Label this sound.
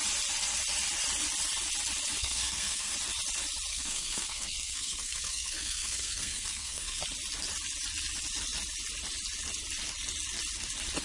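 frying pan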